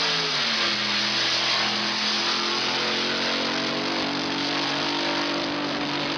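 Drag boat engines running loud and steady. The engine pitch drops about half a second in and then holds, over a dense hiss.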